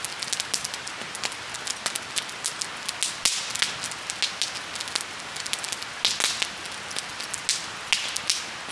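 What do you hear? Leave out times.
Wood campfire crackling and popping.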